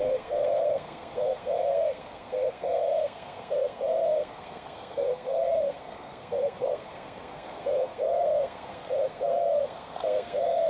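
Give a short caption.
Spotted dove cooing.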